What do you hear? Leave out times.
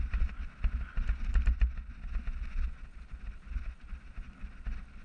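Mountain bike descending a rocky dirt trail, heard on an action camera's microphone: wind buffeting the mic in uneven gusts, with tyres crunching on gravel and the bike rattling and clicking over stones.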